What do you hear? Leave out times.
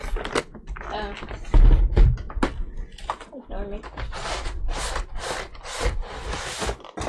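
Pokémon card premium collection boxes being handled and pried open: a busy run of clicks, crinkles and knocks from cardboard and plastic packaging.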